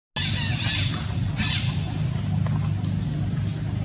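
Two short, high-pitched animal calls about a second apart, over a steady low rumble. The sound cuts out for a moment at the very start.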